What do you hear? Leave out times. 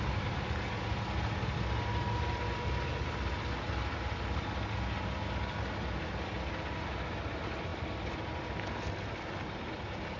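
Paccar MX-13 inline-six diesel of a 2019 Peterbilt 389 day cab idling steadily, a low even drone.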